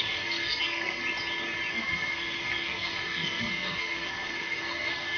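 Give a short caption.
Birds chirping and singing.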